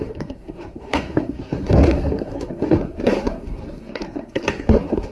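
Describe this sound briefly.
Hard plastic parts of a toy mini kitchen being handled and fitted together: irregular clicks, knocks and taps of plastic on plastic.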